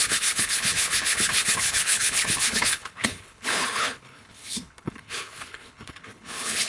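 Sandpaper rubbed quickly back and forth by hand along a wooden slat, in a fast even rhythm for about three seconds. Then come several separate short strokes.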